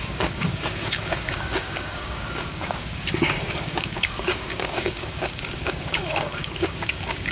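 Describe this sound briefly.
Close-miked chewing of crunchy papaya salad and raw greens.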